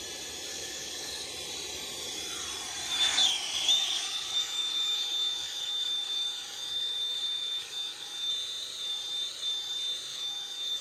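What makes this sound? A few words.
gas torch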